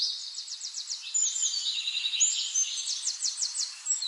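A bird singing: high, rapidly repeated chirping notes and quick trills, loud against faint background hiss, stopping abruptly near the end.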